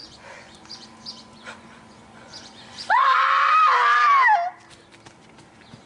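A girl screams once, loud and high-pitched, for about a second and a half starting about three seconds in, rising sharply, held, then dropping away at the end.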